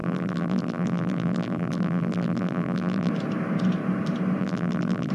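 Low, steady background hiss with a faint hum and scattered faint ticks: room tone with no other sound.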